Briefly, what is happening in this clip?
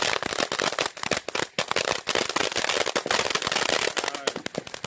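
Winda Snow Cone ground fountain firework spraying sparks with a steady hiss.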